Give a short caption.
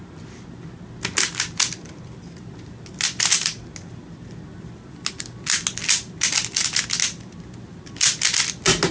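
A plastic 3x3 speedcube turned one-handed, its layers clicking and clacking.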